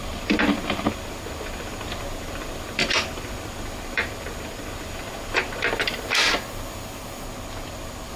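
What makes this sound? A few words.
record player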